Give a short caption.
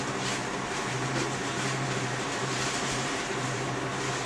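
Steady low hum with an even hiss over it: indoor room noise of a running motor such as a fan, with no speech.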